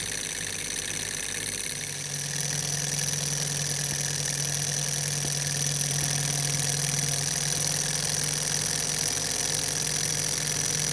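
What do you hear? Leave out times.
Small OKMO J07 Stirling hot-air engine running steadily, with a light, even mechanical ticking from its moving parts.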